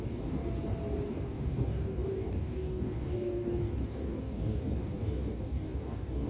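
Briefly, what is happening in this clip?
Interior of an Alstom Movia R151 metro car running at speed: a steady rumble of wheels and running gear on the rails.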